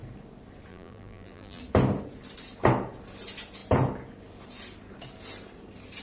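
Small knife cutting through a raw potato held in the hand, with short crisp cuts repeating, and potato chunks dropping into a metal baking tray with three louder clunks about one and a half, two and a half and three and a half seconds in.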